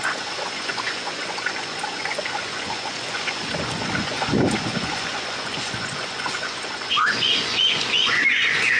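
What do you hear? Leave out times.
Outdoor ambience of water trickling from a bamboo spout into a small stone pond, with birds chirping.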